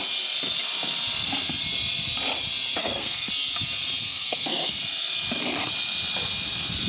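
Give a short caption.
Steel shovels scraping and scooping on a concrete slab as sand and cement mortar is mixed by hand, in irregular strokes, over a steady high hiss.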